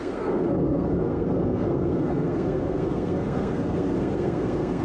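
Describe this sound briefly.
Georgetown Loop Railroad's No. 40 steam locomotive heard from its cab.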